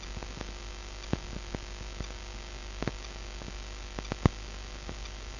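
Steady static hiss with a constant high-pitched whine, broken by scattered faint clicks, one sharper about three-quarters of the way through; no voices or clear game sounds stand out.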